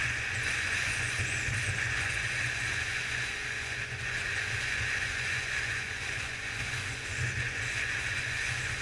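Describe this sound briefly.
Kawasaki ZZR 1400's inline-four engine running steadily at cruising speed, under a steady rush of wind noise over the camera.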